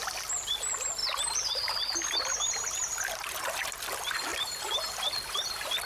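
Water splashing and lapping as European otters swim at the surface, with a steady run of small splashes and a series of high, repeated chirping calls above them.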